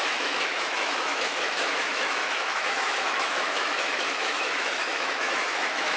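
Crowd of spectators clapping and applauding steadily in a large sports hall, a dense continuous patter of hand claps.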